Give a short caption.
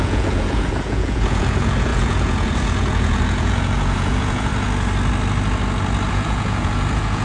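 Heavy diesel engines of earthmoving machinery running steadily, with a few short sharp clicks or clanks.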